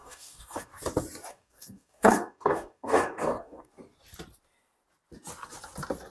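Rummaging in a large cardboard box: cardboard and packaging rustling and scraping, with a few knocks, loudest about two to three seconds in, then a short lull before the handling starts again.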